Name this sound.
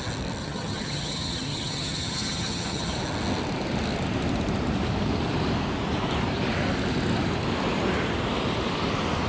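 surf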